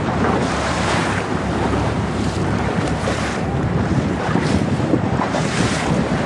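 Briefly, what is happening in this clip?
Wind buffeting the microphone over water rushing past the hull of an E scow under sail.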